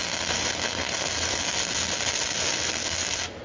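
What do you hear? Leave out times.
Lincoln wire-feed welder's arc crackling steadily as it lays weld on a cracked cast iron engine block's water jacket.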